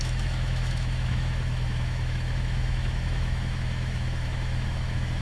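Cessna 172P's four-cylinder Lycoming engine and propeller running steadily at low power, a constant low drone heard from inside the cabin. There is a brief thump near the end.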